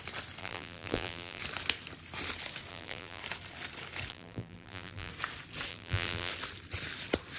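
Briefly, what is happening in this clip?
Plastic bubble wrap crinkling and rustling as it is unrolled and handled around a book, with many small irregular crackles throughout.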